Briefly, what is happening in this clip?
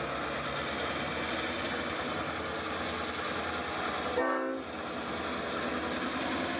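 S class diesel-electric locomotives' engines running under load as a grain train approaches and passes, a steady mechanical drone with rail noise.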